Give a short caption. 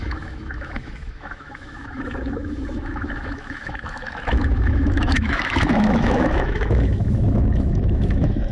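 River water splashing and sloshing around a diver's camera at the surface in a strong current.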